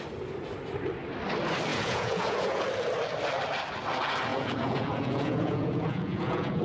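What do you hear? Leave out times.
Jet noise from F-16 fighter jets flying past at speed.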